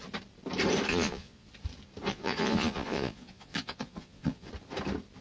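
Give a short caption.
Someone rummaging through tools while looking for a socket: irregular rustling clatters.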